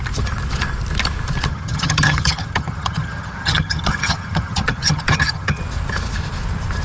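Scattered metallic clicks, knocks and scrapes from a hole saw on a drill being handled by hand, as the cut plug is worked out of the saw. A steady low rumble sits underneath.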